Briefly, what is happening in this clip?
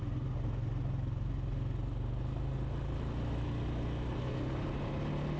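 Honda ATV engine running while it is ridden.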